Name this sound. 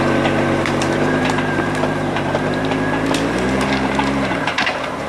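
jeep engine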